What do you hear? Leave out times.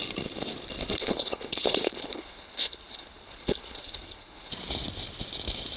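Rattling and crackling from a handlebar-mounted camera on a moving bicycle.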